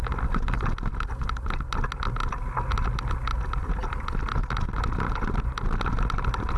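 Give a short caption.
Mountain bike ridden over a rough dirt singletrack, heard from a camera riding along with it: a constant low rumble of wind and ground on the microphone, with dense rattling and knocking of the bike and camera mount over the bumps.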